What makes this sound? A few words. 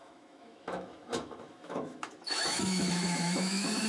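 cordless drill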